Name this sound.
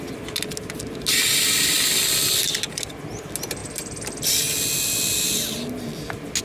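power driver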